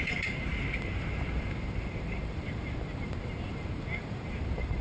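A Jeep's engine running faintly at low speed as it crawls over rocks, a low distant rumble, with a few sharp crunching clicks in the first half-second that fit footsteps on gravel.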